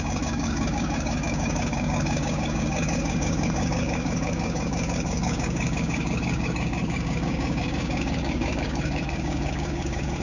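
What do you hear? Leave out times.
Volvo Penta 350 cubic-inch V8 sterndrive engine cold-starting through a Corsa through-hull exhaust.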